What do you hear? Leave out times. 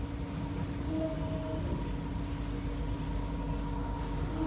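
Running noise heard inside the carriage of an SMRT C151B electric train on the move.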